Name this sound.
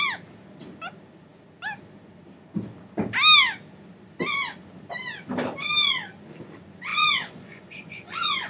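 kitten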